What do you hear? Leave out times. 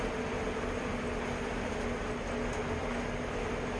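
A vehicle being driven steadily along the road: a constant engine drone, its pitch drifting slightly, over a thick rush of road and wind noise.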